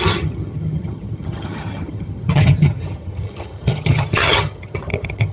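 Kitchen handling sounds around a stainless steel cooking pot and utensils: a dull knock about two seconds in, a short scrape a couple of seconds later, and faint small clicks near the end.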